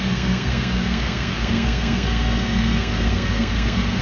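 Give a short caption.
Steady low hum with an even hiss: background room noise on the microphone.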